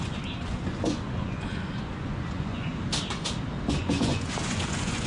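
Steady low rumble of wind on the microphone, with a few sharp knocks and clinks about half a second in and again around three to four seconds in.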